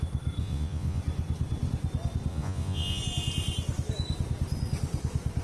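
Motorcycle engine running steadily while being ridden, a fast, even low throb heard from on the bike. A brief high-pitched beep sounds about three seconds in.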